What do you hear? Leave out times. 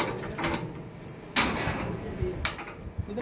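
Steel ring spanner clicking and clinking on the nuts of M24 high-strength friction-grip bolts as they are snug-tightened by hand, an irregular run of short metallic clicks and scrapes.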